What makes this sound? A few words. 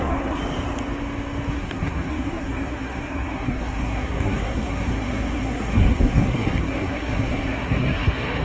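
jet aircraft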